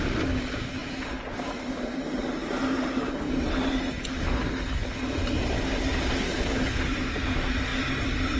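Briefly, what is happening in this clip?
Trek Slash mountain bike riding downhill on dirt trail: wind rushing over the camera microphone, tyres rolling and rattling over dirt and small rocks with frequent jolts, over a steady hum.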